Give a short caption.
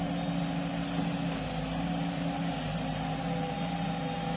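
Diesel engines of a JCB tracked excavator and a JCB 3DX Plus backhoe loader running steadily under working load while digging.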